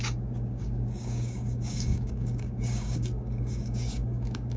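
Trading cards being slid and flipped through the hands: soft rustling swipes with a few light flicks. A steady low hum runs underneath.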